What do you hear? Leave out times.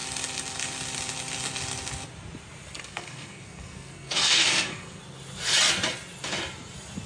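Stick arc welding on a steel plate.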